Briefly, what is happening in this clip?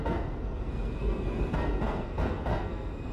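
New York City Subway R160 train pulling into the station and running past close alongside the platform, with a steady rumble.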